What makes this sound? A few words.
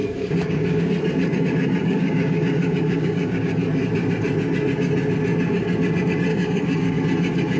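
miniature locomotive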